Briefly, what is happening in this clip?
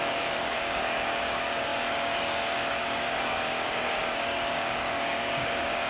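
Steady hum and hiss with a faint constant tone and no distinct events.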